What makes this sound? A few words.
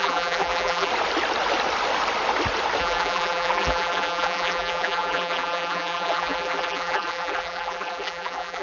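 water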